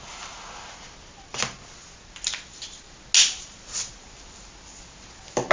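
A few short clicks and light knocks from small objects being handled at a desk, with one sharp, loud click about halfway through.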